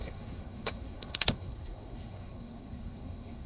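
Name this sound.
paintbrush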